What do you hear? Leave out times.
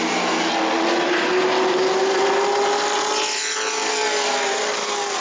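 Short-track race trucks' engines running hard at racing speed.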